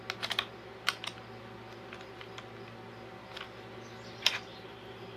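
Scattered light clicks and taps from handling a mini electric chainsaw while its bar-cover nuts are loosened, plastic and metal knocking now and then, the loudest click near the end. A steady low hum runs underneath.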